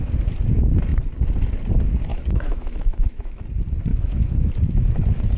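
Wind buffeting the action camera's microphone over the rumble of knobbly tyres on a dry dirt trail, as a Canyon Spectral AL 7.0 EX mountain bike descends at speed. Frequent irregular knocks and rattles come from the bike as it runs over bumps.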